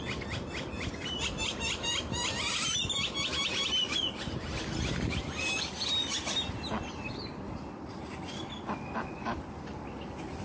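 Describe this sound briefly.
A white Pekin duck quacking on and off, with high bird chirps in between.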